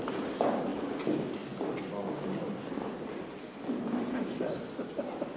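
Indistinct murmur of voices and light chatter in a large room, with footsteps on a hard floor.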